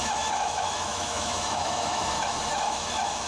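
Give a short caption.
Bandsaw fitted with a half-inch, 4-teeth-per-inch Timber Wolf blade resawing a thick wooden block. The cut makes a steady hissing noise that wavers as the block is fed through.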